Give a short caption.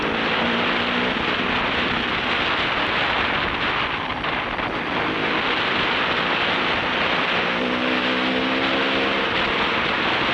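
Dirt bike engine running under way on a rough dirt trail, its pitch rising and falling as the throttle opens and closes, with wind rushing over the helmet-mounted microphone.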